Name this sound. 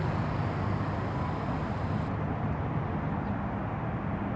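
ambient noise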